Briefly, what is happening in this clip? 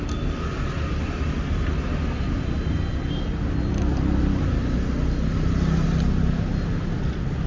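Street noise dominated by a steady low rumble of motor vehicles.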